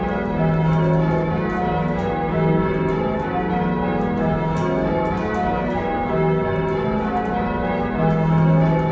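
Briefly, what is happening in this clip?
A heavy ring of six church bells, cast by John Taylor & Co in 1925 with the tenor in E-flat, rung full circle in changes. The strokes follow one another in a steady, unbroken rhythm, each overlapping the ringing of the last, heard from the ringing chamber below the bells.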